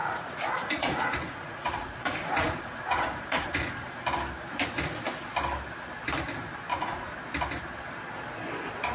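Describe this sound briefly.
Metal ladle stirring coconut milk in a stainless steel frying pan, with quiet, irregular clinks and scrapes against the pan.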